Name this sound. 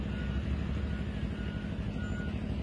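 wheel loader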